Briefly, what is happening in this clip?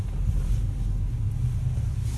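Car's engine and road noise heard from inside the cabin as the car moves: a steady low rumble.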